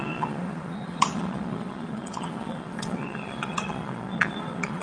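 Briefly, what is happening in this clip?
Typing on a computer keyboard: irregular key clicks as a short phrase is typed.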